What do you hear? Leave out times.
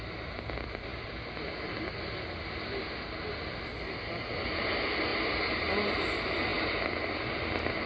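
Shortwave static from a DSP SDR (Malachite clone) receiver's speaker in AM mode as it is tuned between stations in the 49-metre band.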